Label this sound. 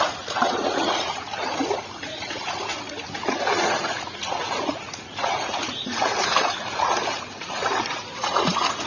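water splashing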